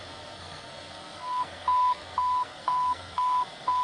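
Fire dispatch radio alert tone: six short beeps at one steady pitch, about two a second, starting about one and a half seconds in, over a steady radio hiss and hum.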